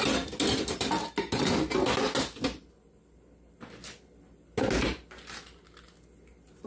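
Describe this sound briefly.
Clatter and knocks of small items being put into and shifted about in a kitchen drawer with wire organizer baskets.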